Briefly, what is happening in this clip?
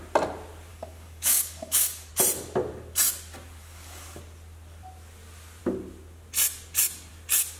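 Aerosol can spraying rust-protection coating in many short hissing bursts.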